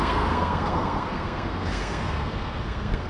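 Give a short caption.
Road traffic passing close by: the engines and tyres of trucks, buses and cars going by.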